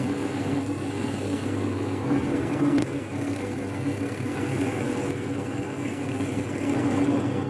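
Drill press motor running with a steady hum while its bit bores a hole into birch plywood.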